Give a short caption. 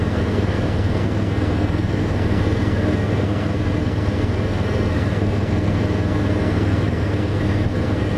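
Tecnam P92 light aircraft's Rotax 912 flat-four engine and propeller running at steady power in flight, a loud, unchanging drone with a deep hum.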